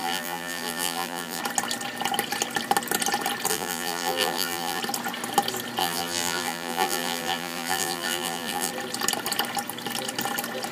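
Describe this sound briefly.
Aquarium filter outflow splashing and trickling steadily onto the water, with fine bubbling and a steady hum underneath.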